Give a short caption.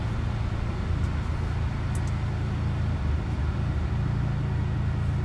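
Road and tyre noise inside the cabin of a Jaguar I-Pace electric robotaxi on the move, a steady rumble with no engine note.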